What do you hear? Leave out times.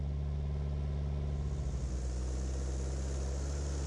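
A 1999 Jeep Cherokee XJ's 2.5-litre turbo-diesel four-cylinder engine pulls steadily under load through deep snow, loud and close.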